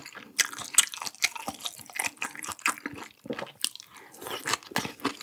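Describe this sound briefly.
Close-miked wet chewing of a mouthful of spicy stir-fried webfoot octopus with smoked pork belly: a dense run of small clicks, smacks and squelches, broken by a few short pauses.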